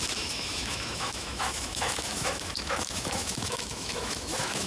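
A Weimaraner panting, with footsteps crunching dry leaves and needles and snapping twigs on the forest floor, giving many short sharp cracks.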